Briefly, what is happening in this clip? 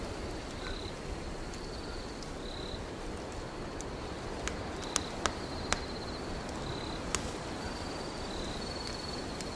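Wood fire crackling, with a dozen or so sharp pops scattered through, over a steady rushing hiss of wind.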